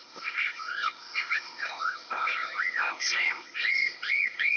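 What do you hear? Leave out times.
Animal calls.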